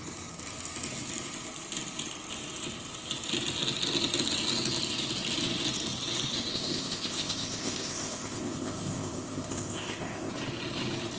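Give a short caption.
Red-hot metal ball sizzling and crackling as it burns and melts its way into a stack of chocolate bars, in flames. A steady dense crackle.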